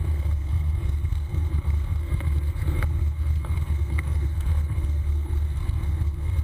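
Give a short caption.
Steady low wind rumble buffeting the microphone of a camera mounted on a moving road bicycle, mixed with road and tyre noise.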